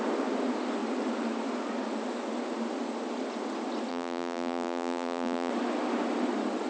Recordist: Saso Puckovski
Description: In the forest close to some hotels. Insects, birds and people on bikes. Recorded with ZOOM H2N Handy Recorder.
Nida, Lithuania, 26 July 2016